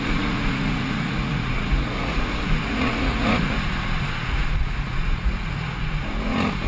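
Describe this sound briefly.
Dirt bike engine heard from the rider's helmet camera, pitch rising and falling continuously as the throttle is worked on a trail, with several sharp bursts of throttle along the way. A low rumble of wind on the microphone runs underneath.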